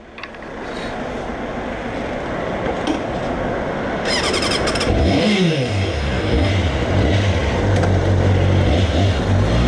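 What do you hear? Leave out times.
Kawasaki ZXR400 inline-four motorcycle engine running at low speed as the bike is ridden.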